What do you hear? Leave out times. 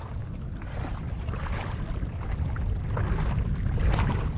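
Wind buffeting the microphone.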